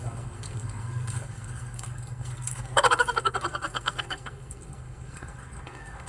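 A chicken calling once about three seconds in: a loud, rapidly pulsing call of about a second and a half that fades away, over a steady low hum.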